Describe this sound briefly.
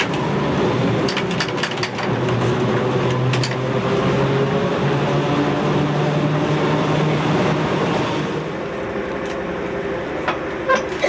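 Lisbon electric tram running, heard from the driver's cab: a steady traction-motor hum that shifts pitch a few times over the rumble of the wheels on the rails, with scattered sharp clicks and clanks.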